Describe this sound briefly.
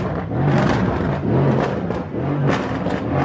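A car engine and exhaust revving again and again.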